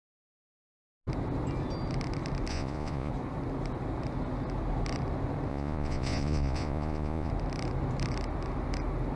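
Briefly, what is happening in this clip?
Steady engine and road noise heard inside a moving car from a dashcam.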